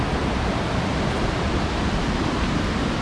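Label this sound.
river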